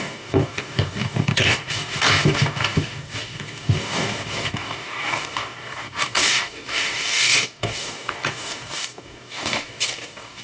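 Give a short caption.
Paper and cardboard being handled: a shrink-wrapped vinyl LP jacket and a large printed insert slid, rustled and set down on a wooden desk, with irregular sharp taps and crinkles.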